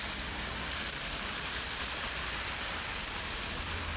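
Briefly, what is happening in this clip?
Slow car traffic passing on a wet road.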